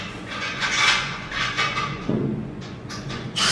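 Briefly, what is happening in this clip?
Cordless drill run in short bursts.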